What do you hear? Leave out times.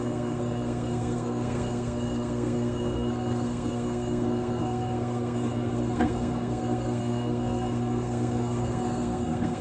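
Electric drill motor running steadily with a low, even hum while holes are drilled through into a steel sprocket.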